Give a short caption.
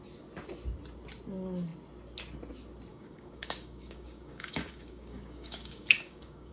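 Crab leg shells being cracked and snapped apart by hand while eating: an irregular run of sharp cracks and clicks.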